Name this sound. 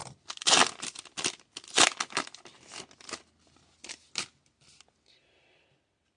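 card pack wrapper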